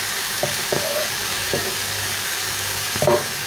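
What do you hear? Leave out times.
Beef and mushrooms with garlic sizzling in a frying pan.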